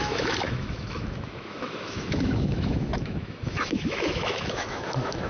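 Wind on the microphone and water noise around a small fishing boat drifting on the lake, with a few light knocks in the boat.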